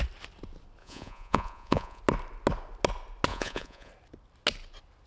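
Hatchet chopping wood: about a dozen sharp, separate strikes, coming two to three a second through the middle, with a quick cluster of blows near the end.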